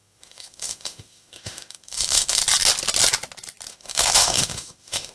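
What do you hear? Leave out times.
Foil wrapper of a 2022 Panini Spectra football card pack being torn open and crinkled by hand.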